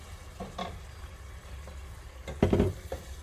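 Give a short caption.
Cooking-pot handling sounds.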